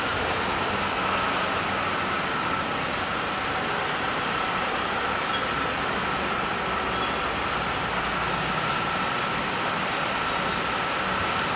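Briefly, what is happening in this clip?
Steady street noise of traffic and heavy truck engines running, with a low rumble throughout.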